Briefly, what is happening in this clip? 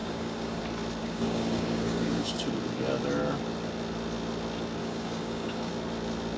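A steady machine hum of several pitched tones runs throughout.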